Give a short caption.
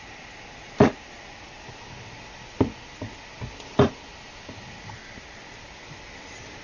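Steel-tip darts striking a Winmau Blade 5 bristle dartboard.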